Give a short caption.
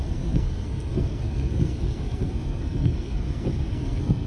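Steady low road and engine rumble heard from inside a car driving in rain, with rain on the car.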